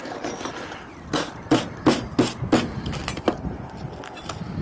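A run of about six sharp knocks, roughly three a second, then a few lighter clicks near the end: cleaning hardened, failed forge-welding flux off a steel bar.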